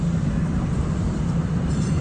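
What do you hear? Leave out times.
Kinki Sharyo light rail train running on the tracks, a steady low hum with many short clicks.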